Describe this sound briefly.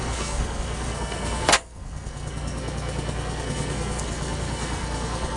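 Unimog 406's diesel engine running steadily while its Werner forestry winch's compressed-air controls, just repaired, are worked.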